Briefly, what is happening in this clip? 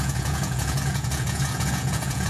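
421-cubic-inch stroker LS V8 in a 1975 Buick LeSabre, running at a steady, loud idle with a deep exhaust note.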